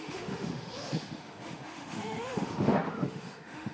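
Several 1/8-scale nitro RC buggies' small glow-fuel engines whining and revving up and down as the cars race round the track, with a louder surge about three seconds in.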